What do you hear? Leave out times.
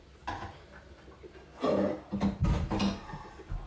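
Dishes and utensils being handled on a kitchen counter: scattered knocks and clatter.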